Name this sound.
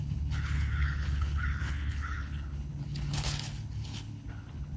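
crow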